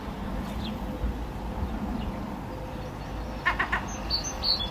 Soundscapes > Nature
Seagull and birds chirping in the garden
This was recorded in Anglesey North Wales on the coast in the garden on a Spring afternoon with birds and seagulls in the background.
birds, botanical, field-recording, seagulls